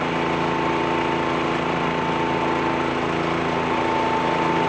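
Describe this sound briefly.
Front-mounted tractor leaf blower running steadily, its small gas engine and fan blasting air across a leaf-covered lawn.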